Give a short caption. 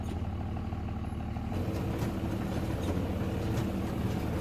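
Massey Ferguson 7495 tractor running steadily under load, pulling a New Holland BB940 large square baler with its pickup and plunger working. It is a steady machine drone that gets louder.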